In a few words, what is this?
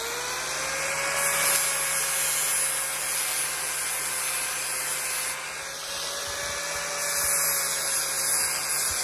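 angle grinder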